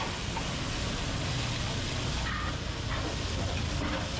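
Thin slices of beef sizzling with a steady, loud hiss in small cast-iron skillets over gas burners, stirred with a metal spatula and tongs.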